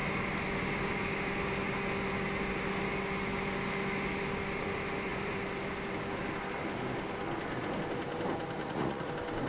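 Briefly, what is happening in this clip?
Machinery running steadily, with a low hum and a faint high whine.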